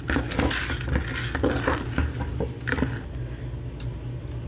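Soaked long-grain rice pouring from a cup into a pot, the wet grains pattering and clicking against the pot and meat for about three seconds, then only a few light taps.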